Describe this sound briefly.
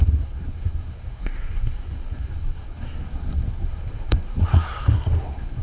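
Low, steady rumble with irregular soft thumps on a handheld camera's microphone.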